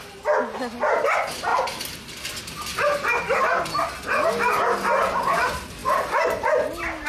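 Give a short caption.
Several shelter dogs barking at once, short barks following one another in quick succession, with a few whines sliding in pitch between them.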